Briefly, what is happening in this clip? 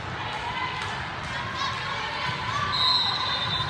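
Echoing sports-hall hubbub during an indoor volleyball match: players' and spectators' voices and calls, with balls thudding on the court.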